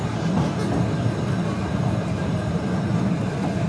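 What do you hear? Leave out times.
Blackpool Balloon double-deck electric tram running along its track, heard from the driver's cab: a steady low rumble.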